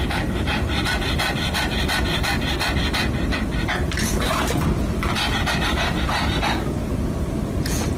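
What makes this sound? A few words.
dog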